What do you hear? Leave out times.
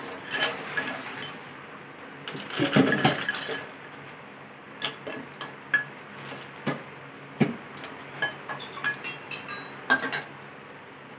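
A metal spoon and spatula clink and scrape irregularly against a stainless steel bowl and a wok as pieces of boiled pork skin are dropped into hot oil and stirred, over the crackle of the skin frying.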